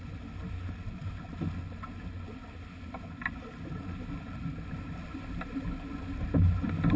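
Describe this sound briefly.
Bow wave rushing and splashing along the hull of a sailing yacht heeled hard under sail, with wind on the microphone.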